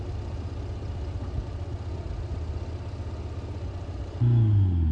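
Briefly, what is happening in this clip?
Vauxhall Viva four-cylinder engine idling steadily at low revs, warm and with the vacuum advance disconnected for setting the ignition timing.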